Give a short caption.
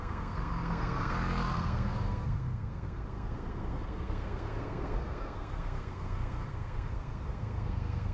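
Steady low rumble of a vehicle riding along a street, with engine and road noise and wind on the microphone.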